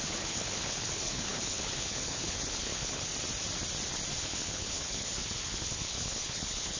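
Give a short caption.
Compressed air hissing loudly through a homemade copper-tube venturi pump on an air blow gun, drawing water up from a jar and spraying it as mist.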